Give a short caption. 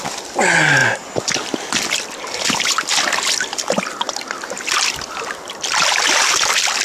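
Shallow water splashing and sloshing as a salmon is released by hand and swims off.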